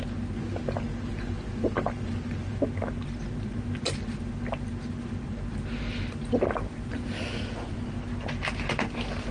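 Soft chewing mouth sounds, then drinking water from a plastic bottle: a sharp click about three and a half seconds in, swallowing sounds around the middle, and a few sharp clicks of the plastic bottle near the end.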